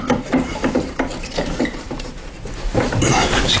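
Light clicks and small knocks of plastic model parts being handled, as small magnetic flaps are positioned on a large scale-model Snowspeeder. A breathy noise follows near the end.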